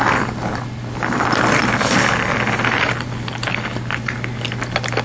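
A toy train engine being handled by hand: a stretch of rustling and scraping, then a run of light clicks and knocks in the second half.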